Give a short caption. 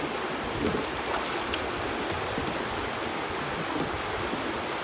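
Shallow river rushing steadily over rocks, with irregular splashes as a person wades through the water pushing a floating plastic cart.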